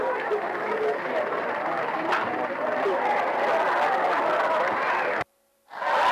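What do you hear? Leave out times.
Ballgame crowd noise: many voices chattering and calling out at once, with no clear words.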